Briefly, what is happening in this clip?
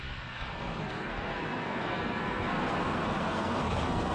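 Wind buffeting an action camera's microphone over the rolling rumble of a mountain bike ride, swelling and easing.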